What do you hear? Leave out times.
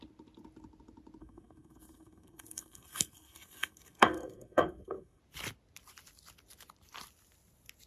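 Soft modelling clay being squeezed and peeled out of a flexible plastic mold.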